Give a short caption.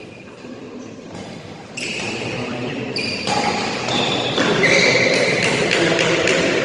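Badminton rally: sharp racket strikes on the shuttlecock and short squeaks of sports shoes on the court floor.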